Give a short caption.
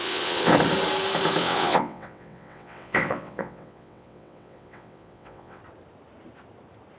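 Cordless drill driving one-inch rubber-washered metal screws into corrugated metal roofing.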